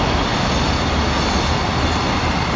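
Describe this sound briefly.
Container freight train rolling past on an elevated line as its last wagons go by, blending into steady city traffic noise.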